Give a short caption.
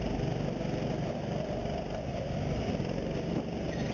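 Go-kart engine running hard, heard from on board the kart, its pitch climbing several times as it accelerates out of the corners.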